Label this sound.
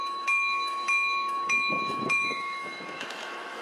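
railroad bell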